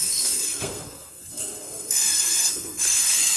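Freight train of autorack cars rolling past at close range: the noise of steel wheels on the rails, loud and steady, rising and falling in surges.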